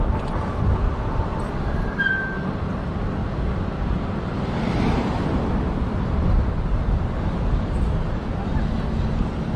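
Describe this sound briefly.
Wind on the microphone and road noise from a moving electric bike in city traffic: a steady rushing rumble.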